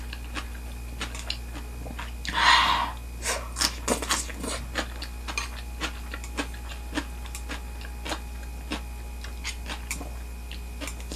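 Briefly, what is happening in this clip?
A person chewing and crunching food at close range while eating tempura udon, in a run of short, irregular mouth clicks and bites.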